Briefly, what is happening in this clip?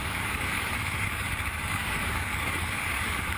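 Freefall wind rushing over a helmet camera's microphone during a skydive: a loud, steady roar of air.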